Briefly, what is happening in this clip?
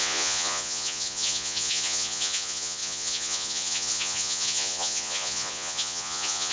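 Garden hose spray nozzle spraying water over a car's engine bay, a steady hiss of spray on metal, rinsing off spilt brake fluid.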